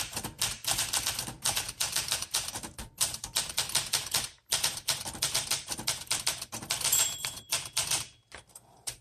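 1965 Olympia SM9 manual typewriter being typed on at a quick pace: a rapid run of keystrokes with the typebars striking the platen. The margin bell rings once about seven seconds in, and the strikes thin out near the end.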